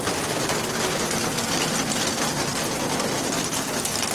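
Steady rain falling on wet stone paving, a dense continuous patter.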